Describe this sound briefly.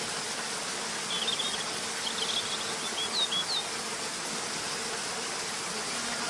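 Cascading waterfall rushing steadily over rock tiers into a pool.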